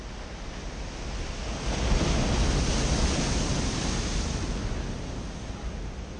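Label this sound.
ocean waves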